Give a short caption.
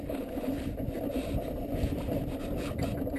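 Steady scratchy rubbing and rustling of corn stubble and blind cover against the camera, close to the microphone.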